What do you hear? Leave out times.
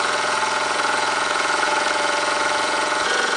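Wilesco D222 electrically heated toy steam engine running steadily on live steam, a fast, even beat from its cylinder and moving parts.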